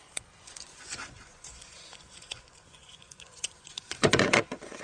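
Fingers prying a recovered bullet out of a block of clear ballistic gel: faint scattered clicks, taps and soft handling sounds, with a louder thump or rustle about four seconds in.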